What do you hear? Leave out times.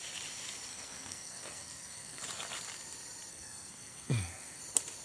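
Steady high insect chirring of the forest, with faint rustling of thin cord being wound and knotted by hand.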